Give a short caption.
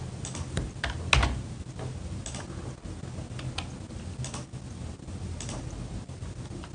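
Computer keyboard being typed on in quick runs of keystrokes.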